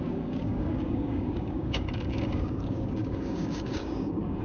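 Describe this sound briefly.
Steady low rumble of wind buffeting a body-worn camera's microphone.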